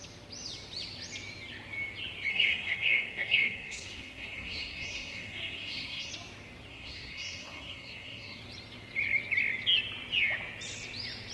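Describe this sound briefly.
Small birds chirping and twittering in quick clusters of short calls.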